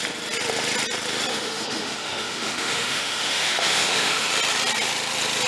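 Snapper 33-inch rear-engine riding mower's engine running steadily as the mower drives past, growing louder as it comes close about three and a half seconds in. The engine runs only on choke.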